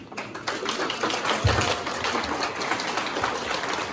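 Crowd applause starts about half a second in and goes on steadily, with a low thump a little under two seconds in.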